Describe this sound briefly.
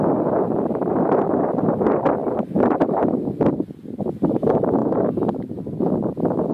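Wind buffeting the microphone: a loud rushing noise that rises and falls in gusts, with sharp pops.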